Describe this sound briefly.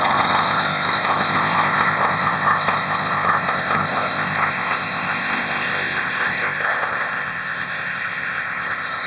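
Jinma SL3105T three-cylinder diesel engine of a homemade articulated loader tractor, running steadily as the machine drives.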